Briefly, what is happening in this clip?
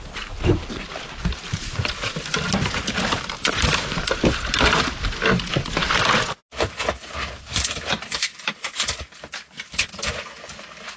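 Rustling, clicks and knocks of someone moving about and handling wood and small objects, in several short stretches that cut off abruptly.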